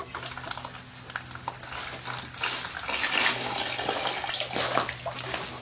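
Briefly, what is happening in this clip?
Water from a garden hose running into a plastic five-gallon bucket of whole grain, a steady pouring splash as the bucket fills. A steady low hum runs underneath.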